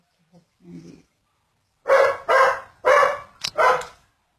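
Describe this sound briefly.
A dog barking.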